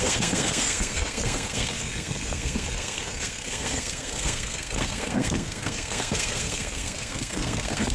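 Mountain bike riding downhill over a rocky, leaf-covered singletrack: a constant rolling rattle of tyres over dry leaves and stones, with sharp knocks and clatter from the bike as it hits rocks.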